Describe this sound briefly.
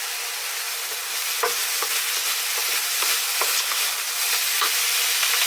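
Onion, garlic and ginger paste sizzling in a frying pan as a wooden spatula stirs and scrapes it, with a few sharp taps of the spatula against the pan. The sizzle grows slightly louder as the paste fries down and begins to stick to the pan bottom, the sign that it is ready.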